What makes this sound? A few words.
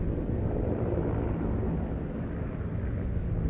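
ambient noise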